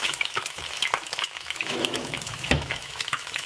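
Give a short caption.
Eggs frying in hot oil in a nonstick frying pan: steady sizzling full of fast crackling pops.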